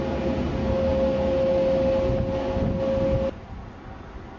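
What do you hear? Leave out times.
A loud, steady machine hum.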